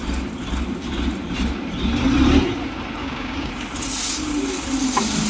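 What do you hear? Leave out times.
A loader's diesel engine running with a low, pulsing rumble as its hydraulic-tipped bucket dumps crushed stone aggregate into a steel batching bin.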